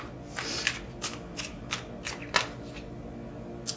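A tarot deck shuffled and worked through by hand: a run of short, crisp card snaps and rustles, roughly three a second, as a card is drawn from the deck.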